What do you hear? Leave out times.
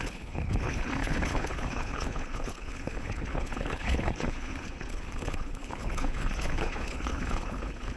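Downhill mountain bike ridden fast over a rocky dirt trail: tyres running over dirt and stones, the bike knocking and rattling over bumps, with wind buffeting the camera microphone.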